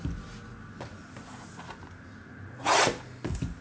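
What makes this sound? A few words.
cardboard box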